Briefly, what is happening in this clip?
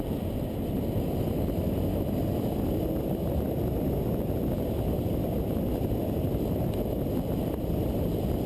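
Loud wind rush and road noise on a camera moving at speed behind a downhill longboarder.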